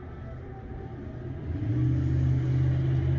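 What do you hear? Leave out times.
A motor vehicle passing on the street.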